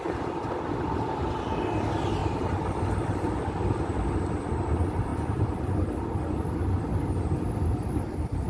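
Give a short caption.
Tram running on street rails, heard from on board: a steady low rumble with a faint motor whine.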